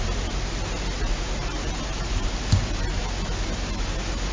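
Three faint computer mouse clicks a couple of seconds apart, over a steady low hum.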